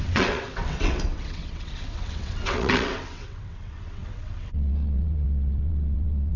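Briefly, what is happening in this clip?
A 1954 Chevrolet's engine running and revving several times.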